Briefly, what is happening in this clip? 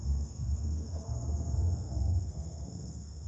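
Steady, high-pitched drone of an insect chorus over an uneven low rumble.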